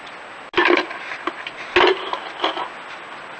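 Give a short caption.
Wooden peanut feeder box knocking and scraping on stone paving slabs as a badger noses and shoves it around, in irregular clatters with a few sharp knocks.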